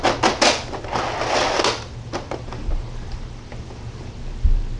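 Hard plastic clicks and rattles as the bipod legs of a Nerf Mega Centurion blaster are folded out. There is a quick run of sharp clicks and rustling in the first two seconds, then a few lighter ticks, and a dull thump near the end.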